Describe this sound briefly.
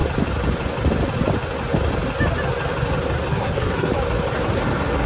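Motor boat's engine running steadily under way, a low rumble with a faint steady hum.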